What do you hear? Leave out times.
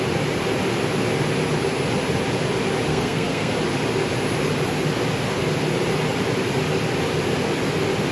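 R142 subway car running out of a station, heard from inside the car: a steady rumble of wheels and running gear on the track.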